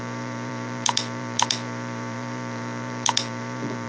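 Computer mouse clicks: three pairs of short, sharp clicks, about one, one and a half and three and a quarter seconds in, over a faint steady electrical hum.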